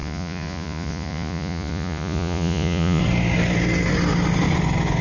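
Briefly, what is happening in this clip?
A motor vehicle passing by.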